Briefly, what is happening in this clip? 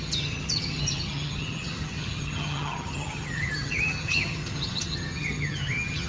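Small birds chirping outdoors: quick runs of short, high chirps.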